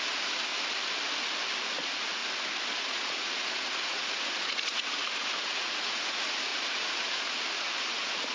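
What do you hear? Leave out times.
A steady rushing hiss with no change in level, with a few faint clicks and taps from the plastic heater box being handled.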